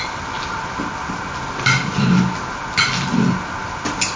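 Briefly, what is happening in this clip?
Metal knife and fork clinking against a ceramic plate while cutting a fishcake.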